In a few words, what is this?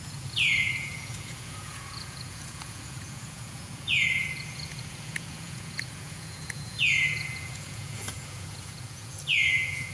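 bird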